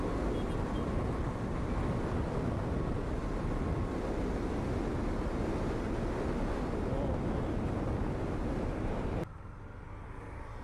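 Wind and road noise of a KTM Duke 390 motorcycle ridden at speed, a loud, steady rush. About nine seconds in it cuts abruptly to a quieter, duller riding sound.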